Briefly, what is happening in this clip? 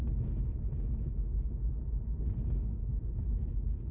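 Steady low rumble of a car on the move, heard from inside the cabin: engine and tyre noise on the road.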